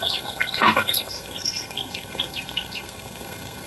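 A ladle scrapes once against a clay cooking pot of chicken curry, a little under a second in, followed by faint, scattered bird chirps in the background.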